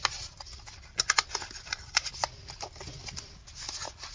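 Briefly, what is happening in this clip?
Plastic binder sleeves and a card being handled and slid into a pocket, crinkling and rustling with clusters of sharp clicks and snaps.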